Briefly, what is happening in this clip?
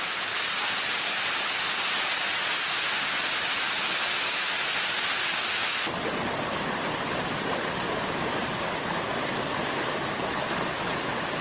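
Waterfall sliding down a steep rock face: a steady, loud rush of falling water with a lot of hiss.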